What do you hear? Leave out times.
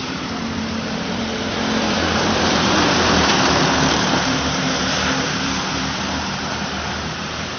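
A pack of racing go-kart engines running together on a lap of the track. The sound swells loudly several times as karts come by close and fades in between.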